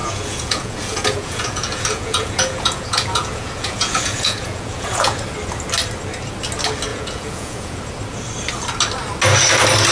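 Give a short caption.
Curds in whey being stirred by hand with a long stirring stick in a steel stockpot: liquid sloshing, with scattered light clicks and knocks of the stick against the pot.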